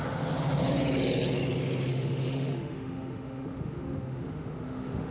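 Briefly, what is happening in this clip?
Car engines running at low speed.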